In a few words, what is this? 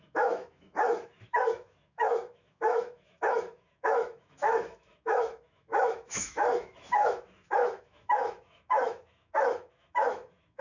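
dog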